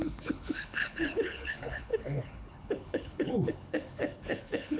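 A man's voice making a quick string of short, breathy, wordless sounds, about two or three a second.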